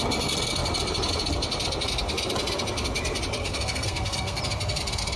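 A 16mm-scale garden railway train running on its track: a fast, even clicking that slowly fades as the train moves away.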